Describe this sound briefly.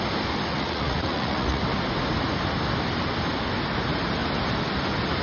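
Steady rushing noise of small sea waves washing onto a sandy beach.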